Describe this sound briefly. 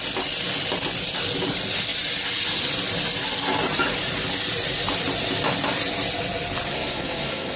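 Rava-coated surmai (king mackerel) steaks sizzling steadily in a little hot oil in a nonstick frying pan.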